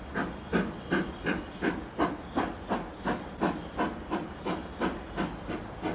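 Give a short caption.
Steam locomotive pulling away with a passenger train, its exhaust chuffing in a steady beat over a hiss of steam.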